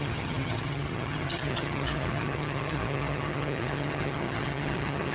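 Steady low machine hum, with a few sharp metallic clicks about one and a half seconds in from a spanner on the bolts of a Honda Activa's transmission cover.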